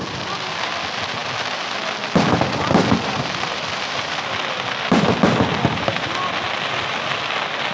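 Aerial firework shells bursting in loud bangs: one at the very start, a pair about two seconds in, and another pair about five seconds in. Between the bangs the display keeps up a steady crackling hiss.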